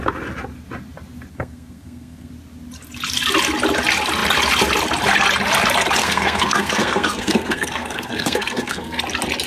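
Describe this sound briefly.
Chilled wort poured from a stainless steel pot through a mesh strainer into a plastic fermenting bucket, straining out the hops. A few light knocks come first.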